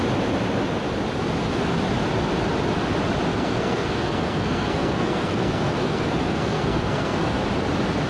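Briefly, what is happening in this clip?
Whitewater river rapids rushing: a loud, steady wash of water noise.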